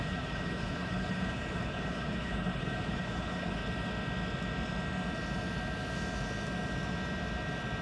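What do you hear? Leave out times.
Monarch 10EE lathe running steadily with its spindle turning: the motor-generator DC variable-speed drive gives a constant hum with several steady high whining tones.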